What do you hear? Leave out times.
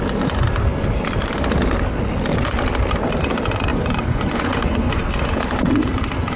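Mountain bike riding over a dirt singletrack: tyres rolling on the dirt, irregular clicks and rattles from the bike over bumps, and wind rumble on the handlebar-mounted camera's microphone.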